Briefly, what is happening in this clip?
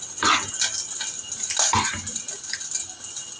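Cream sauce simmering in a pan, with irregular wet pops and plops from bubbles breaking over a soft hiss.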